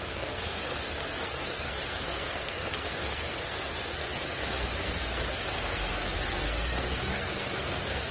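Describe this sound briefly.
Heavy rain pouring steadily, a dense even hiss of drops on wet pavement and foliage.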